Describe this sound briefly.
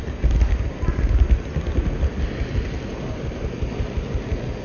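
Model train rolling along the track, heard from a camera riding on the train: a steady low rumble with rapid clicking and clatter of wheels on rails and over turnouts, louder in bursts a few times. A murmur of hall chatter lies underneath.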